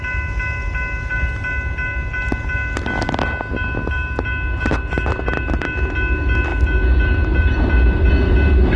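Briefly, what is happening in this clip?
BNSF freight train approaching and passing.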